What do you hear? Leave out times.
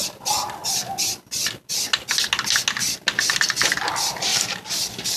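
Aerosol spray-paint can being shaken.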